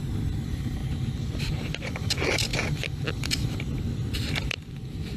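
Gas water heater's main burner running, a steady low rumble. From about one and a half seconds in, scraping and a run of clicks from handling around the heater.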